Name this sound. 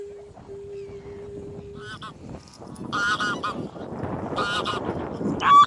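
goose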